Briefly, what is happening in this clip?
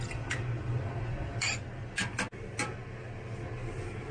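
Loquat compote syrup being poured from a pot into a glass jar: liquid pouring and dripping, with scattered small clicks and splashes, over a steady low hum.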